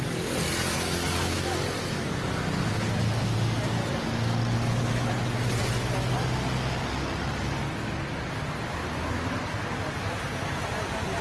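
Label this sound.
vehicle engine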